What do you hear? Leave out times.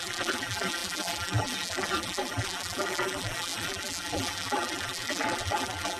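Diced vegetables frying in oil in a nonstick kadai, a steady sizzle, while a spatula stirs them in with irregular scrapes and taps against the pan, mixing in the ground spices.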